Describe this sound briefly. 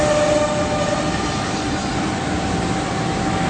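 Thermwood CNC router's spindle running steadily while the machine cuts a 3/4-inch melamine sheet.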